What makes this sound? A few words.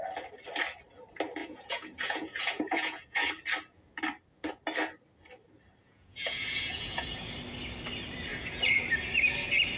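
frying pan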